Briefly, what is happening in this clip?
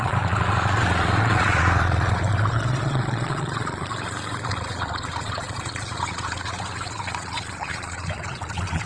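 Steady trickle of running water, a continuous fine splashing hiss.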